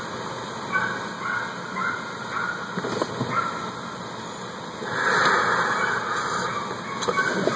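A man takes a quiet drag on a menthol cigarette, then about four and a half seconds in gives a breathy exhale of smoke that lasts a second or two, the loudest sound here.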